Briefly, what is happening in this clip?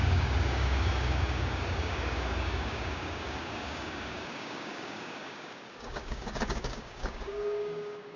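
Heavy ocean surf breaking on rocks.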